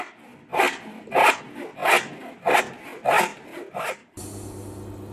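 Six even strokes of a hand tool scraping across wood, about one and a half a second, then a sudden cut to a faint low hum with a single sharp click near the end.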